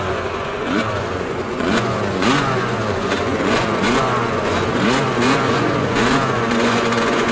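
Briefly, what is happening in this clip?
Motocross bikes racing, several engines at once revving up through the gears over and over.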